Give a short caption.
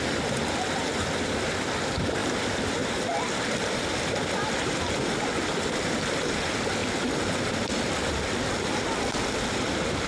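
River water rushing steadily.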